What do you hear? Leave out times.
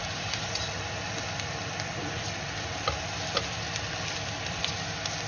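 Giant shrimp frying in oil with garlic and parsley in a nonstick wok: a steady sizzle. A few sharp clicks break through it.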